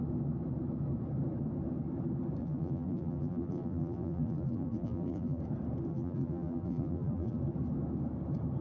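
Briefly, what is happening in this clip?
Airliner cabin noise in flight: the steady, loud low drone of the jet engines and the air rushing past the fuselage, heard from a window seat.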